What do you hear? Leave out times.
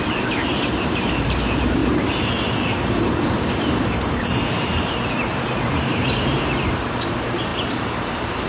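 Ducklings peeping in scattered short high calls over a steady outdoor noise.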